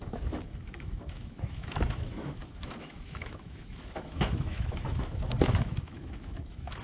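Dry branches being tossed onto a brush pile, rattling and thudding at irregular intervals, busiest and loudest a little past the middle. Wind buffets the microphone underneath.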